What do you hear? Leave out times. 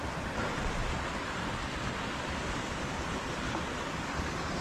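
Steady outdoor hiss with a few faint ticks.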